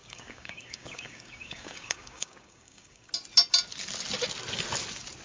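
A metal fire hook scraping through hot ash and clinking against a cast iron cornbread stick pan as it hooks and lifts the pan out of the coals. There are a few light clicks at first, then a louder scraping and rattling stretch from about three seconds in.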